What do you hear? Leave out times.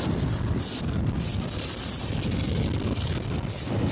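Storm wind blasting across the microphone.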